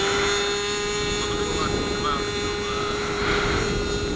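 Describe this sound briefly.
Radio-controlled autogyro's motor and propeller droning steadily in flight.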